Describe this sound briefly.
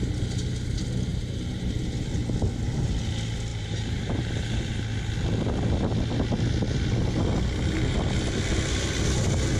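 Leyland 272 tractor's four-cylinder diesel engine running steadily at working speed while it pulls a hay rake.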